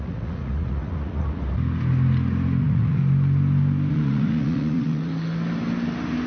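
Porsche 997 GT2 RS's twin-turbo 3.6-litre flat-six, with a Techart exhaust, running low and rough at first. About one and a half seconds in it pulls away at low revs, its note rising gently and then fading as the car drives off.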